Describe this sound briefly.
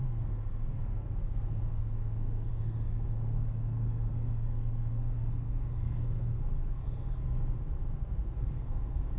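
Road and engine noise inside the cabin of a moving car: a steady low rumble.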